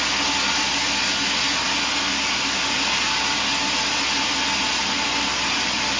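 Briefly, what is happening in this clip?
A large sawmill band saw running steadily and cutting timber as the boards are fed through the blade.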